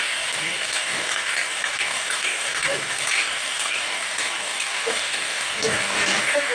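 Chopped onions, garlic and chilies frying in hot oil in a wok: a steady sizzle with many sharp crackles and pops.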